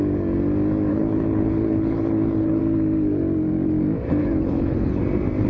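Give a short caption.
Dirt bike engine running at a steady speed under way.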